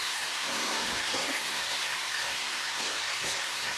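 Fajitas sizzling in a frying pan in the background: a steady, even hiss of frying.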